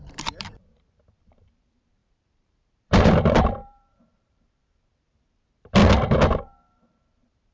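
Shotgun fired twice at doves, two sharp shots about three seconds apart, each dying away quickly. A few small clicks come just before the first shot.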